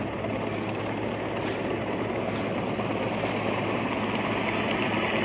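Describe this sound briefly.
Helicopter hovering with an underslung load, its rotors and turbine engine making a steady drone with a low hum.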